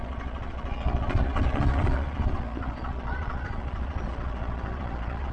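Massey Ferguson 135 tractor engine idling with a steady low chugging, briefly louder about one and a half seconds in.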